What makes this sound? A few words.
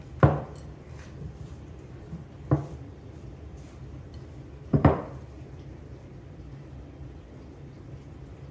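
glass bowl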